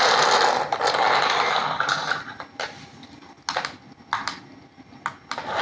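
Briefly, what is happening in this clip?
Small electric motors and plastic gearboxes of toy remote-control cars whirring as the cars push nose to nose with their wheels spinning. The whirring stops and starts several times.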